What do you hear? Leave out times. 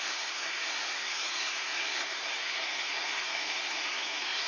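Variable-speed electric drill running at full speed with a steady whine, spinning and shaking a paint bottle held in a quick-grip clamp in its chuck to mix paint whose metallic pigment has settled.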